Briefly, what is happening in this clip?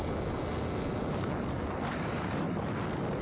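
Yamaha DT 125 two-stroke single-cylinder motorcycle under way, its engine running steadily under a loud rush of wind on the microphone.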